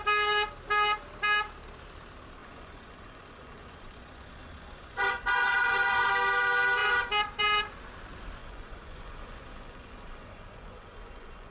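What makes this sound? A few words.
car horn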